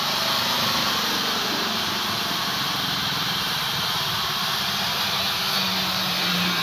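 A machine running steadily: a loud, even hiss-like noise that starts abruptly, with a low hum growing stronger near the end.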